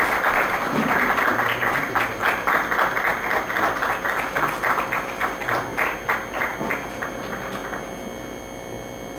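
Audience applauding, many hands clapping together, thinning out and stopping about eight seconds in.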